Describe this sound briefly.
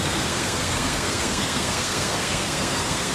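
Waterfall pouring onto rocks: a loud, steady, full rush of water.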